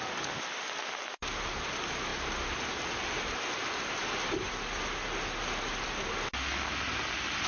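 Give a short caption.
Heavy rain pouring down on a wet city street, a steady hiss.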